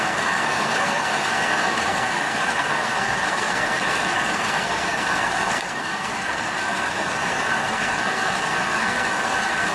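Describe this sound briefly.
Pesa Gama class 311D diesel locomotive running steadily at idle.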